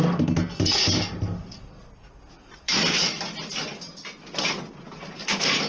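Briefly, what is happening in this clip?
Pieces of scrap metal being thrown into a scrap bin.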